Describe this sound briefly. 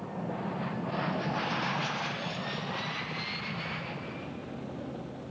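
Airbus A320 jet airliner running at high power as it rolls fast along the runway.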